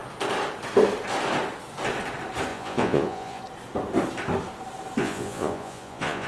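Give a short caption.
Incidental room noise during a silent piano piece, no notes played.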